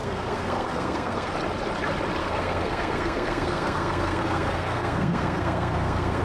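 A small motorboat's engine humming low as it passes close by, louder toward the end, over a steady hiss of water and city background.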